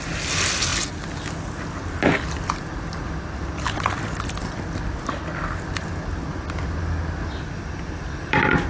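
Soaked rice and the last of its water poured from a plastic bowl into a pot of boiling water: a short rush of sliding grains and splashing, then a few light knocks. Near the end comes a louder clink with a brief ring.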